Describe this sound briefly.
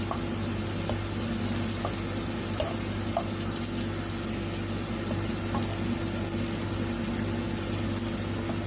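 Sliced mushrooms sizzling in oil in a nonstick pan, stirred with a wooden spatula that now and then knocks against the pan with a sharp click. A steady low hum runs underneath.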